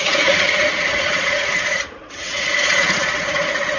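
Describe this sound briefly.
A lathe chisel scraping and cutting into a spinning red-wood vase blank. It comes in rough strokes broken by short pauses where the tool lifts off.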